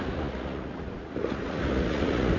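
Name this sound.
sea waves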